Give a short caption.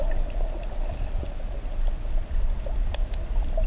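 Underwater sound from an action camera in its housing while snorkeling: muffled water gurgling with low thumps of water moving against the housing, over a faint steady hum.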